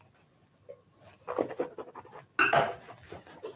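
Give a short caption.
A wine taster sipping wine and slurping it around the mouth: a series of short, wet mouth noises with pauses between them.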